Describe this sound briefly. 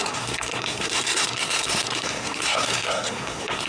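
Thin plastic bag crinkling and rustling under hands, with scattered sharp clicks from pliers working at a hard plastic security tag.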